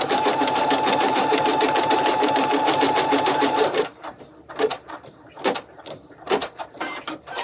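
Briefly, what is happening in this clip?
Computerized embroidery machine stitching: stop-start runs of a few stitches and hoop moves.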